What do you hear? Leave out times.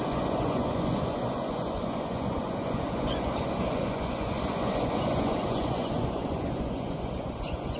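Surf breaking and washing up on a sandy beach, a steady rush that slowly swells and eases, with wind rumbling on the microphone.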